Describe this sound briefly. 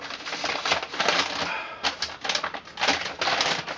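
Brown paper gift bag rustling and crinkling as it is handled and opened, in quick irregular crackles.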